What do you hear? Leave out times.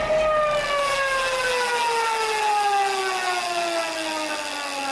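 Wahoo Kickr smart trainer's flywheel running at steady speed with a loud whine and overtones, and a few faint clicks.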